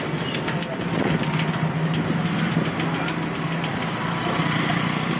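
Auto-rickshaw engine running steadily with a low hum during a ride in traffic, with scattered small clicks.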